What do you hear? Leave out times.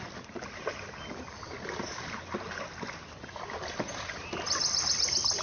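Hands fitting a kayak seat and pulling webbing straps through plastic buckles: rustling, scraping and small clicks against the corrugated plastic hull.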